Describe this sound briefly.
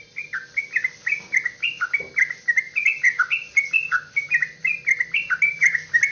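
Yellow-vented bulbul (trucukan) singing its 'goklikan' chatter.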